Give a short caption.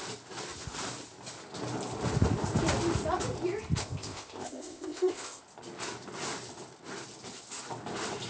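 Voices talking some distance from the microphone.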